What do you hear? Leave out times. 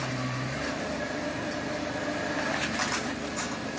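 Compact tractor engine running at a steady speed.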